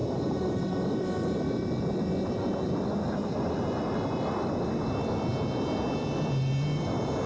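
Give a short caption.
Electric RC plane's brushless motor and propeller running steadily: a whine with a haze of air noise beneath it, its pitch drifting a little with the throttle.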